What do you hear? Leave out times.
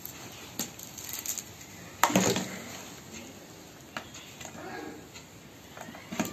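Audio cables and connectors being handled and plugged into the rear panel of a PreSonus Eris E4.5 studio monitor: faint rustling broken by several sharp clicks and knocks.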